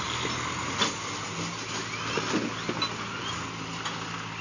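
Tractor diesel engines of a Kubota MU5501 and a Swaraj 744 running hard under heavy load, a steady hum, as the chained tractors pull against each other in a tug-of-war. A few short knocks come through about a second in and again around the middle.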